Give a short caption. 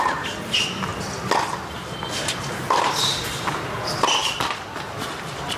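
Tennis baseline rally on a hard court.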